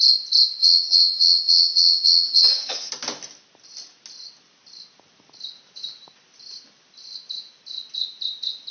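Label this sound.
francolin chick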